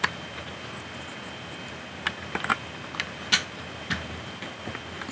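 Lego pieces clicking onto a brick model as long black plates are pressed into place: scattered short, sharp plastic clicks, the strongest just after the start and about three and a half seconds in, with a few close together near the end.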